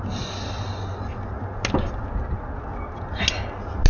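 Rubber spark plug boots on HT leads being handled and pushed down onto the plugs. There are two small clicks, about two seconds in and near the end, with faint rubbing between them, over a low steady rumble.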